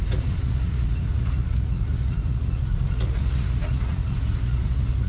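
Swamp buggy engine running steadily under way, a deep, even drone.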